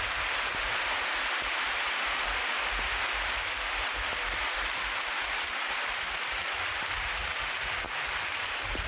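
Audience applauding steadily at the close of a speech, dying down near the end, heard through an old 1930s broadcast recording.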